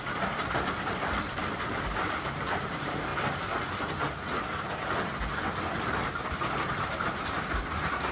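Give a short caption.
Steady, heavy rain pouring down in the woods, a continuous hiss with a few dull low thumps.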